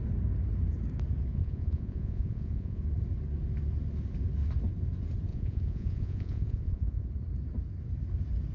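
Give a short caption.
Vehicle driving on a rough dirt road, heard from inside the cabin: a steady low rumble of engine and tyre noise.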